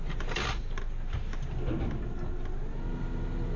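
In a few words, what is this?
garbage truck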